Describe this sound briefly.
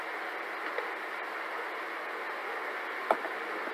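Hard plastic clicks and knocks over a steady hiss, made by a plastic food-storage container as its scoop taps it and its lid is set on and the clip latches are snapped shut.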